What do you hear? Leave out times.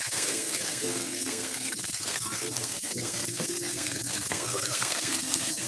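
Small Tatkeni fish frying in hot oil in a non-stick pan: a steady sizzle, with a spatula now and then nudging and turning the fish.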